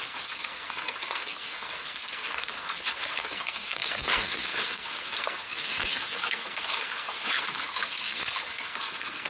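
Water lapping and splashing against the hull of a small sailing dinghy under way, with scattered clicks and knocks from the boat's fittings and lines, and two louder splashes near the middle.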